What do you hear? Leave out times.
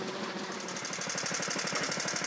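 Small engine of a 2 ft narrow-gauge motorised tipper skip wagon running steadily with a rapid, even beat as it travels along the track.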